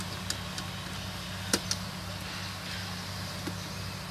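Light clicks and taps as a laptop motherboard is pressed back into its plastic chassis by hand, with one sharper click just under two seconds in, over a steady low hum.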